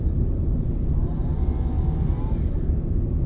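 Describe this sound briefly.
Truck engine idling steadily, heard from inside the cab as a low even rumble. Faint voices come through briefly a few times.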